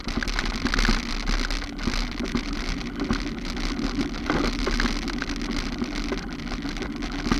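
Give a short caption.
Steady rushing, crackling noise with many small clicks: wind and handling noise on a camera's microphone as it travels along a dirt footpath.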